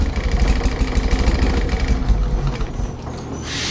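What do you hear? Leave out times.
Rebuilt Detroit Diesel 2-71 two-cylinder two-stroke diesel engine running with a fast, dense mechanical clatter over a low rumble.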